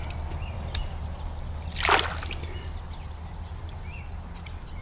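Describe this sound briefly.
Water sloshing and splashing as a common carp is held in shallow water at the bank and released by hand.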